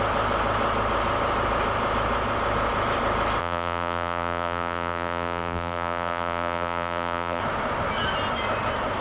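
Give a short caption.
A slow work train rolling past, its Colas Rail diesel locomotive engine running steadily under the rumble of the wagons.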